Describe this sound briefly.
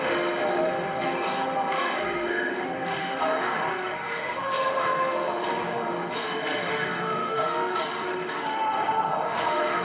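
Church bells pealing continuously, with many overlapping strikes ringing on.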